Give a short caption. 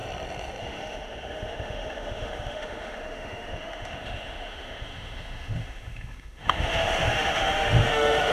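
Underwater ambience.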